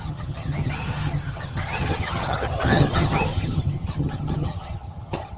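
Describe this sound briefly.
Traxxas Unlimited Desert Racer RC truck's brushless motor whining in short rising-and-falling bursts as the throttle is blipped, heard from a distance.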